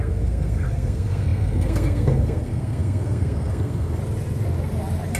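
A large vehicle's engine idling steadily close by, a low, even rumble, with people talking in the background.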